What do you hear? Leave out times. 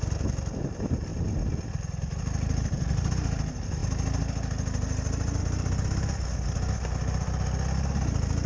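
Ural sidecar motorcycle's flat-twin engine running steadily while riding along a rough dirt track, a continuous low drone.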